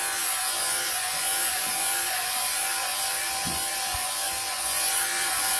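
Cordless electric pet clippers running steadily as they clip matted fur from a Persian cat: an even motor hum with a high buzz over it.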